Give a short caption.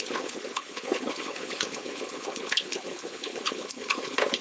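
Wooden stirring stick sloshing and knocking in a metal pot of thin vegetable soup as peanut paste is mixed into it.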